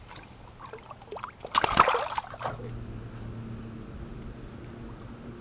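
A walleye splashing in the lake as it is released over the side of a boat, a short burst of water noise about one and a half seconds in. After it a steady low motor hum begins and carries on.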